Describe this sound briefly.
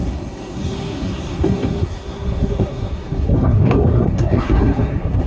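New York City subway train running on the track: steady rumble with sharp wheel-on-rail clicks.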